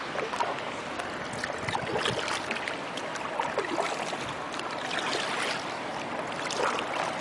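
Paddle strokes in water from a small paddled boat: irregular splashes and drips over a steady hiss of moving water.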